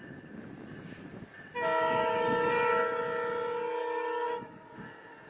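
Horn of VIA Rail's new Siemens train sounding one long blast of about three seconds, a chord of several steady tones, over a low rumble.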